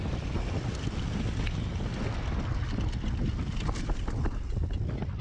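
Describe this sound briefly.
Wind buffeting the microphone of a downhill mountain bike at speed, over a steady rumble of tyres on loose dirt, with scattered sharp rattles and knocks from the bike.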